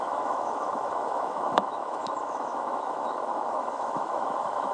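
Streamlined LNER A4 Pacific steam locomotive heard from a distance, running steadily with its train, its sound an even rushing noise. One sharp click a little under two seconds in.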